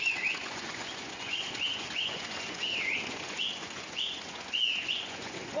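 Pigeons' wings flapping as the flock flutters up, under a bird chirping in short high notes about twice a second.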